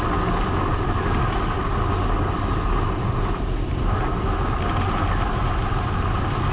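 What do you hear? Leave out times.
Steady rush of wind and road noise while riding a bicycle, heavy in the low end.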